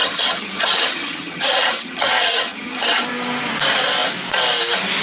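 Cordless driver driving screws into timber in a string of short bursts, the motor's pitch rising and falling with each squeeze of the trigger.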